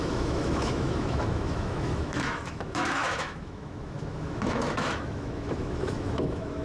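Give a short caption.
Sharp knocks and clatter of dishes and kitchen gear being handled, about six in all.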